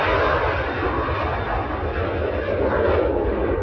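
Embraer Phenom 300 business jet's twin Pratt & Whitney Canada PW535E turbofans at takeoff power: a loud, steady jet rush over a deep rumble, its main pitch sinking slightly in the second half.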